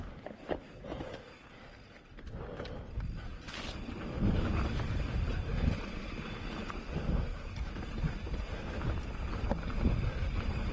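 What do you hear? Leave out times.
Mountain bike riding over a dry dirt and rock trail: wind buffets the camera's microphone over tyre noise, with scattered knocks and clacks from the bike over bumps.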